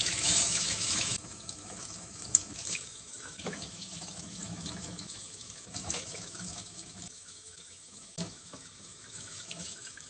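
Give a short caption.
Kitchen tap running into a stainless-steel sink while chanterelle mushrooms are rinsed by hand under the stream, with splashing and small knocks of handling.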